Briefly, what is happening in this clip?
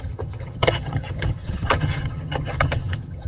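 Snap-on wire covers being pressed into a wire-loom channel above a windshield.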